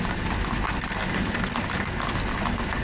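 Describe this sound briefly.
Raindrops pattering on glass.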